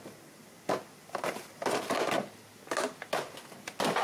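Plastic blister pack of a carded action figure being handled and turned over in the hands: a run of irregular crinkles and sharp clicks from the clear plastic bubble against the card, loudest about two seconds in.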